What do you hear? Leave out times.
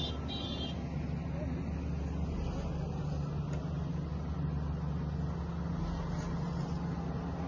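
Diesel engine of an asphalt paving machine running steadily with a low hum.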